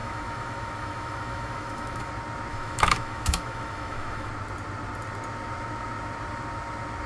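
A few computer keyboard keystrokes entering values, the two sharpest about two and a half seconds in, over a steady low hum with a faint steady high tone.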